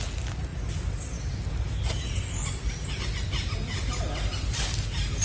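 Long-tailed macaque's hand scratching and scraping through dry leaf litter and soil, a few short scrapes near the start, over a low outdoor rumble. A few faint high bird chirps come later.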